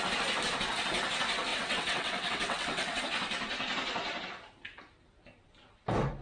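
Kitchen tap running into a plastic shaker bottle, a steady rush of water for about five seconds before it is turned off. A sharp knock follows near the end.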